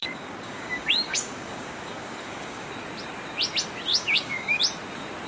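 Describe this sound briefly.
Male golden whistler singing: repeated phrases of clear whistled notes, many ending in a sharp upward whip-crack, over a steady background hiss.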